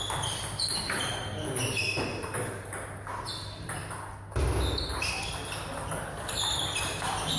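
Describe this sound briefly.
Table tennis balls clicking off bats and bouncing on tables in quick, irregular rallies, with a few louder thumps along the way.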